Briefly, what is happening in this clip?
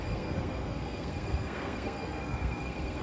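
Twin-engine jet airliner's turbofan engines running as it rolls out and slows along the runway after landing.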